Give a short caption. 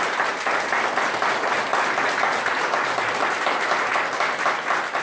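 Audience applauding: a roomful of people clapping steadily and at length.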